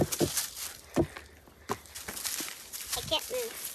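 Child's rubber-soled boots stepping in deep wet mud: four heavy squelching steps in the first two seconds, then quiet apart from a brief voice sound near the end.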